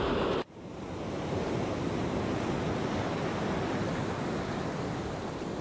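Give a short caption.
Ocean surf washing up a sandy beach, with wind on the microphone.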